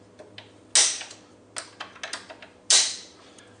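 Metal clinks of hand tools and screws on a power wheelchair's metal seat frame as the leg-rest screws are loosened. There are two sharp clinks with a short ringing tail, about two seconds apart, and lighter ticks between them.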